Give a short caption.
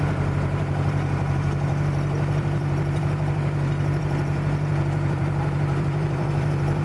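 Small passenger boat's engine running steadily while underway, a constant low drone that holds an even pitch and level.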